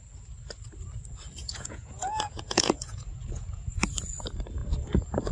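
Macaques chewing and handling food: scattered small clicks and crunches, with one short squeak that rises and falls about two seconds in.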